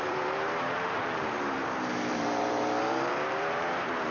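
Motorcycle engine running under way with wind noise, its pitch falling, then rising to a high point about halfway through and dropping again as the revs change through the curves.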